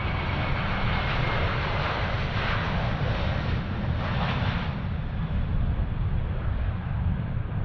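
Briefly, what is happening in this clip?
Airbus A330 twin-engine jetliner at take-off thrust: a steady jet roar with a high fan whine on top.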